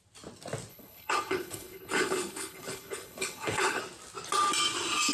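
A stainless steel pot and its metal lid clinking and clanking as they are handled, starting about a second in, with several sharp knocks and one briefly ringing clink near the end.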